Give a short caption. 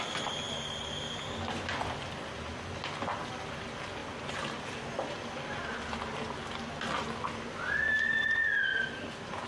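Wooden spatula stirring jackfruit and chicken in coconut-milk gravy in a metal pot, with scattered knocks and scrapes against the pot over a steady simmering hiss.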